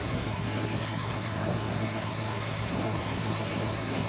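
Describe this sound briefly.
Massey Ferguson 240 tractor's three-cylinder diesel engine running steadily at an even speed as the tractor drives along, heard from the driver's seat beside the upright exhaust stack.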